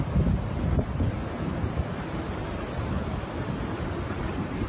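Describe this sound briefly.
Surf breaking on a beach with wind buffeting the microphone.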